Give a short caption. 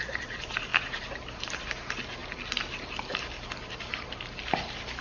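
A dog toothbrush scrubbing a Shih Tzu puppy's teeth: faint, irregular little clicks and scratches of the bristles against the teeth.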